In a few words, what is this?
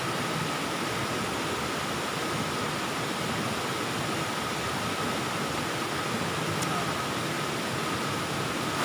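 stream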